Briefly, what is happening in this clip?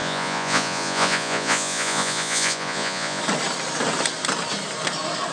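Remote-controlled Combat Creatures Attacknid battle-spider robots walking: small geared motors whirring and plastic legs clicking and clattering on the arena board, with many sharp clicks throughout.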